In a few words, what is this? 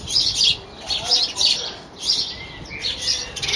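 bird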